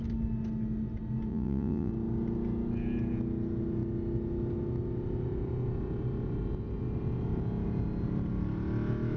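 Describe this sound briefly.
V8 Aston Martin Vantage engine heard from inside the cabin, revs rising and falling as it is driven on track.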